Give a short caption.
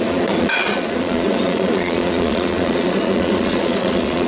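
A few short clinks and knocks of a plastic knife and a ceramic plate as a burger is cut and handled, over a steady low hum.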